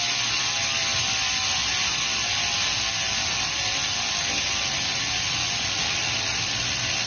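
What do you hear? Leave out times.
Genova Maverick Big Dipper rear hub's six-pawl freehub making its loud cricket-like buzz as the rear wheel coasts freely. It is a dense, rapid run of ratchet clicks whose pitch slowly falls as the wheel gradually loses speed.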